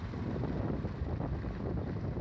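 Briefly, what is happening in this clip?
Heavy wind rumble on the microphone of a moving open vehicle, over the vehicle's running engine.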